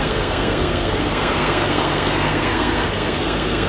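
Steady, even hiss of room tone, with no distinct events.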